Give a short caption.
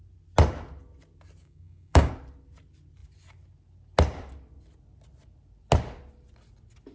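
Bread dough being slapped down hard onto the worktop during hand kneading.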